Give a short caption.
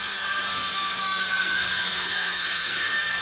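The flywheel (rolleron) on a Sidewinder missile's tail fin whining as it spins down after being spun up by an air jet, its pitch falling slowly and steadily.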